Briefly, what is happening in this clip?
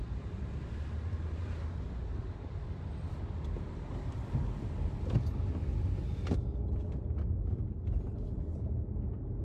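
Car road noise heard from inside the cabin while driving in city traffic: a low engine and tyre rumble.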